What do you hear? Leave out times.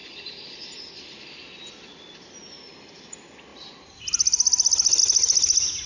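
Chipping sparrow calling and singing.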